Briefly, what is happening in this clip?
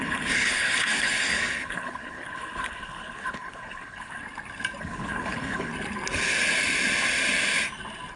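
Scuba regulator breathing heard underwater.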